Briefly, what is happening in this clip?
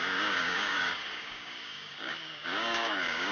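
Motocross bike engine heard from the rider's helmet during a race, repeatedly revving up hard and dropping off as the throttle opens and closes, over a constant rush of wind and track noise.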